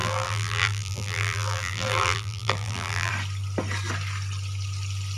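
A wooden spatula stirring and scraping through bubbling teriyaki sauce in a nonstick frying pan: repeated hissing swishes with a few sharp taps of the spatula on the pan, over a steady low hum.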